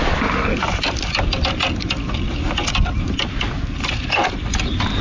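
Click-and-pawl fly reel ratcheting in irregular runs of sharp clicks as line is pulled off it, under a low rumble of wind on the microphone.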